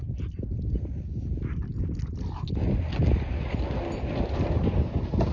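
Wind buffeting the microphone, a low rumble that turns brighter and hissier about halfway through.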